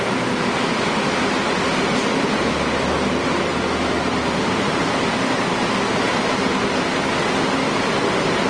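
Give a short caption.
Cummins ISL9 diesel engine and Allison B400R automatic transmission of a 2012 Gillig Low Floor transit bus, heard from inside the passenger cabin while the bus drives, with road and tyre noise throughout.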